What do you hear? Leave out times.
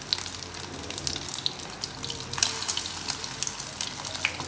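Vegetarian chả patties, coated in beaten egg, frying in hot oil in a pan: a steady sizzle full of quick crackles and pops.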